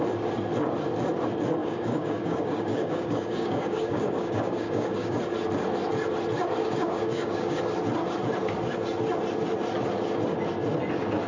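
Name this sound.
handsaw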